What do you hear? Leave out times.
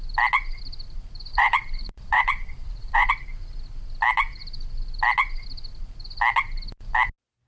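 Frogs croaking.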